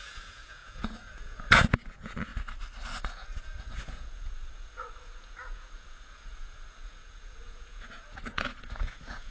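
Wind rumbling on an action camera's microphone, with knocks and rubbing as the camera is handled, the loudest knock about one and a half seconds in. Faint short calls in the distance around the middle.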